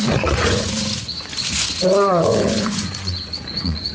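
Lions snarling and growling as they attack buffalo. There is a loud snarl about halfway through and a sharp thump a little under half a second in.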